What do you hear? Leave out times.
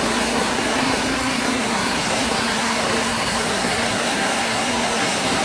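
Wood-Mizer LX portable band sawmill running steadily, its engine under even load as the band blade cuts along a pine log.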